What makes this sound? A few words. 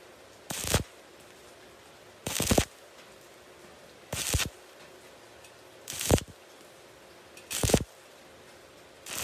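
arc welding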